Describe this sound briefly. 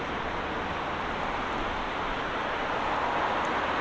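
Steady road traffic noise from a busy multi-lane city street.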